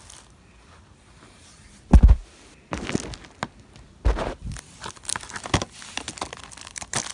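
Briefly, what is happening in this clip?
Plastic shrink wrap on a Blu-ray case being poked with a pencil and torn off, with scattered crinkling and tearing crackles.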